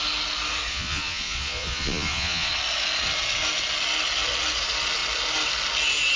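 Cordless angle grinder cutting through a rusted, riveted steel bracket on a truck's rear frame, with a steady grinding noise that grows louder and sharper about five and a half seconds in.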